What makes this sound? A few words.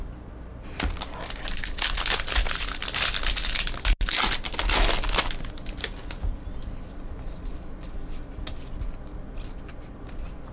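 card pack wrapper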